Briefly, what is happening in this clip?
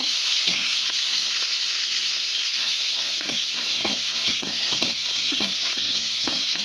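Strips of meat sizzling in hot oil in a pan, turned and scraped with a metal spatula in irregular strokes.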